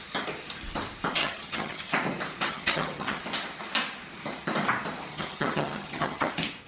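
Motorized Lego catapult running and firing plastic baby-food caps about once a second. The caps clatter and bounce on a hardwood floor, and the Lego gears click, making a dense run of irregular sharp clicks that stops abruptly near the end.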